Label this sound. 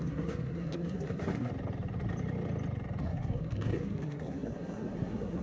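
scooter engine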